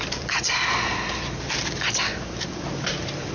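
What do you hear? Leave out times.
Crinkling and clicking of plastic and paper food packaging being handled.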